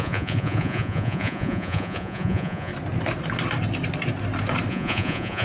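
Small cardboard box handled and opened by hand: a quick run of sharp taps, scrapes and crinkling of the card, over a steady low hum.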